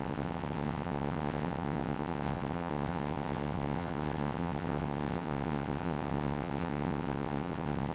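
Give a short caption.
Steady engine and tyre noise heard from inside a car cruising along a paved highway.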